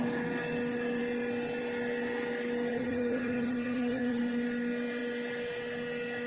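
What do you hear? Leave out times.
Motor drive of an automatic garbage-bin washing machine running with a steady hum as its bin cradle and arms move.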